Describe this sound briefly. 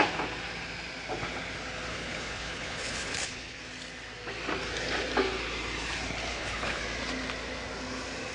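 Sumitomo hydraulic excavator running under load, its engine and hydraulics rising and falling in pitch as the arm works.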